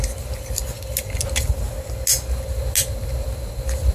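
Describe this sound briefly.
Plastic fidget cube being fiddled with in the hand: scattered small clicks from its buttons and switch.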